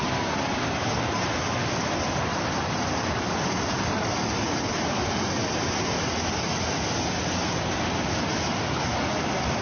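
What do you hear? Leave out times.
Water pouring steadily over a low concrete weir and rushing among the rocks below.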